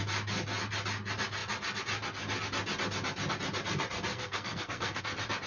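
Blue chalk scribbled rapidly back and forth on a chalkboard to fill in a shape: a steady run of quick rubbing strokes, about eight a second.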